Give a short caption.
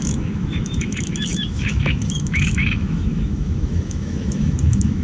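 Wind buffeting the microphone as a steady low rumble.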